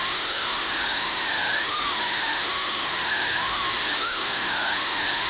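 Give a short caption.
FPV drone's electric motors and propellers whining loudly, the pitch constantly rising and falling with quick throttle changes, over a steady hiss of rushing air.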